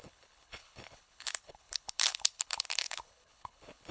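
Close-miked handling of small props: a flurry of sharp crackling clicks and scrapes starting about one and a half seconds in, then a few single clicks near the end.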